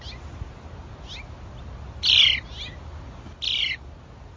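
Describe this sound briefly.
A small songbird giving single sharp chirps, each falling quickly in pitch.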